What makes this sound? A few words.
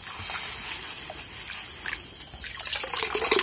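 water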